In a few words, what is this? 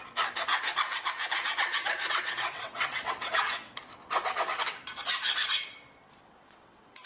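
metal file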